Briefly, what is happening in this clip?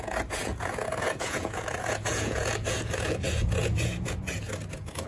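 Scissors cutting through a sheet of printer paper along a line: a run of short snips with the rasp of the blades slicing the paper.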